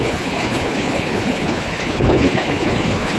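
Steady wind noise on the microphone, with a brief faint sound a little past one and a half seconds in.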